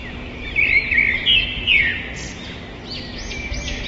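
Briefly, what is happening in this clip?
Birds singing.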